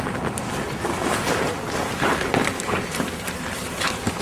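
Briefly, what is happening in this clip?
A Moscow LM-2008 low-floor tram approaches on the rails and pulls in to a stop.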